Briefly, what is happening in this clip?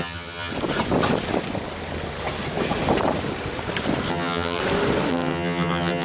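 Sportfishing boat's engine running under a steady rush of wind buffeting the microphone.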